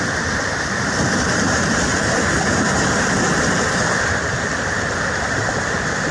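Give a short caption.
A fast, muddy mountain stream swollen with snowmelt rushes over rocks in a loud, steady rush of water.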